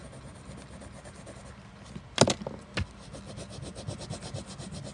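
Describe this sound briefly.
Paper being coloured in with quick back-and-forth scratchy strokes of a red colouring pencil, fairly faint.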